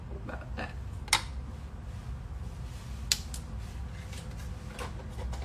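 A few scattered sharp clicks and taps: a plastic measuring spoon and a spatula knocking against a plastic blender jar as miso paste is scraped in. The two clearest come about one and three seconds in, over a steady low hum.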